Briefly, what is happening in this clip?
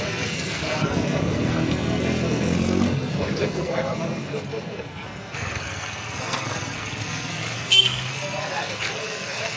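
Motor vehicle engines running and passing on a street, with people talking in the background.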